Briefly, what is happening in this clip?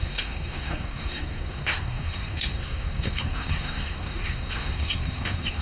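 Steady high-pitched drone of forest insects.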